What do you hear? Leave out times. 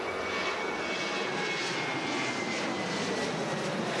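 Twin turbofan engines of an ANA Boeing 737 at takeoff power as the jet lifts off and climbs away: a loud, steady rush of engine noise with a high whine that glides slowly down in pitch as the aircraft passes.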